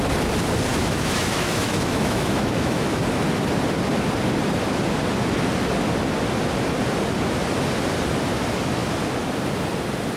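Sea surf washing on the shore, with wind buffeting the microphone; a wave surges louder about one and a half seconds in.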